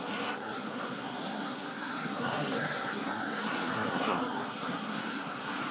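Propane roofing torch burning steadily with a loud rushing hiss as its flame heats bitumen roofing membrane.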